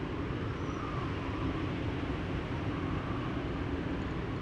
Hafen von Kloster, Insel Hiddensee, Germany - Windspiel am Hafen
Wind in den Masten und Rahen der Boote und in den nahegelegenen Büschen. Mono-Aufnahme mit Windschutz.